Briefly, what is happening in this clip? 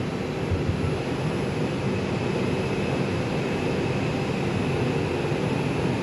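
R142 subway car running out of a station, heard from inside the car: a steady rumble of wheels and running gear on the track.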